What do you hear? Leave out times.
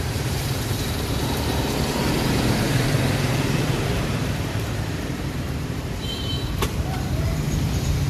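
Road traffic going by.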